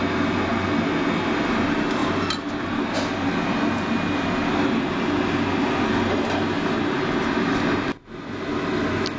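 Steady mechanical hum and hiss throughout, with a couple of faint clicks about two and a half seconds in. The sound cuts out briefly about eight seconds in.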